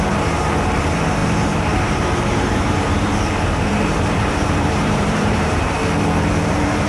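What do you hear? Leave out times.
Amplified harsh noise from contact microphones on an angle grinder cutting through a car tire and on a calculator rubbed against sandpaper.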